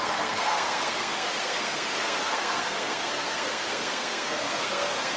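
Steady rushing of falling water.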